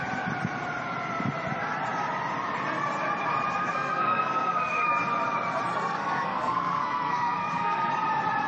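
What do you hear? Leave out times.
Fire truck sirens wailing, several overlapping with slowly rising and falling pitch.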